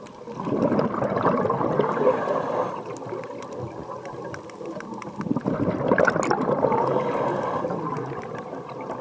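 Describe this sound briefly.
Scuba diver exhaling through the regulator underwater.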